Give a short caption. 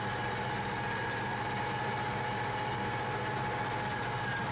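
T-150K wheeled tractor's diesel engine running steadily while driving along, heard from inside the cab, with a steady whine above the engine hum.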